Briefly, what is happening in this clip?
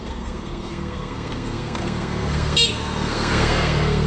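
Street traffic.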